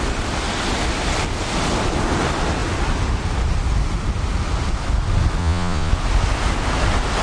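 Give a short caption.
Ocean surf.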